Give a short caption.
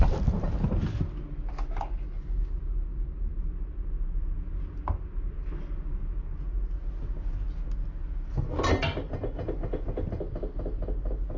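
Handling noise from a carbon handlebar and its packaging being moved about.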